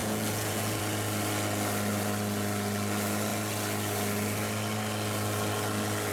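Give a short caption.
Longtail boat's engine running steadily at cruising speed, heard from aboard the boat, its pitch holding nearly constant with slight wavers.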